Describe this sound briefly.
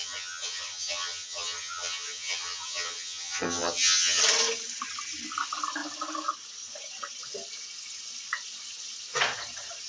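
Dishes being washed in a stainless-steel kitchen sink: many clinks and knocks of dishes and utensils, with the tap running in short spells of splashing water.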